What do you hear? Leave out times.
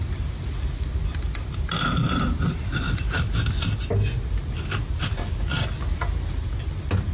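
Wood fire in a fireplace crackling and popping over a low steady rumble.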